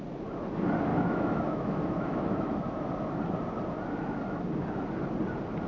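A steady rushing noise that swells in about a second in and holds, with a faint steady high whistle above it.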